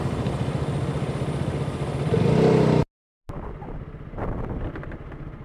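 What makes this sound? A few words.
motorcycle engine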